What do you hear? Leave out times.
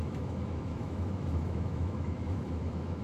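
Ride inside a moving Ford shuttle bus: steady engine and road noise with a deep rumble, and a few sharp knocks of body or fittings rattling over bumps.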